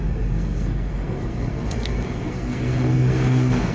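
A motor vehicle engine running steadily in the background, growing louder about three seconds in, with a single light click about two seconds in.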